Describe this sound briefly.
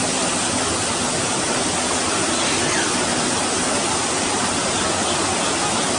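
Waterfall running steadily: a constant rush of water falling into a pool.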